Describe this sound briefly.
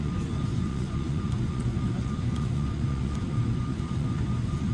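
Cabin noise of a Boeing 777-300ER on approach, heard from a window seat over the wing: a steady low rumble of its GE90 engines and airflow, with a thin steady high tone above it.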